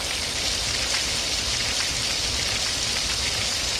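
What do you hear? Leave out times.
A steady, fairly loud hiss like falling rain.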